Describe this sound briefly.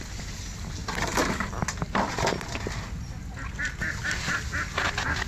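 Waterfowl calling in two bouts of honk-like calls.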